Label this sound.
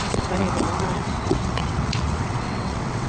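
softball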